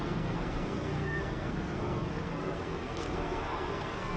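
Steady low rumble of background road traffic.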